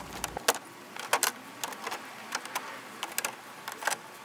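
Plastic push-clip poppers being prised out of a Toyota Hilux's black plastic cover plate with a trim tool: a run of irregular sharp plastic clicks and snaps.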